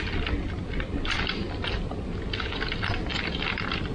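Soft, irregular crackling and clicking as a rotisserie chicken's roasted skin and meat are pulled apart by hand.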